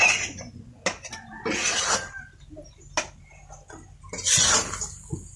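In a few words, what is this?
spatula scraping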